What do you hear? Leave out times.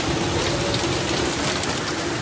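Heavy rain falling steadily on corrugated tin and plastic roofing, with scattered sharp ticks of drops striking the sheets.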